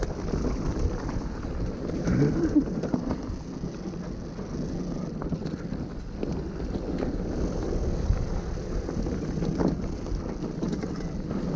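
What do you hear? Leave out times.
Mountain bike ridden downhill on a rough dirt trail: wind buffeting the helmet-camera microphone over the rumble of tyres on dirt and the bike's rattles and clicks.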